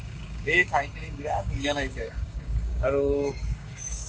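Steady low rumble of a car driving, heard from inside its cabin, under a few words of speech.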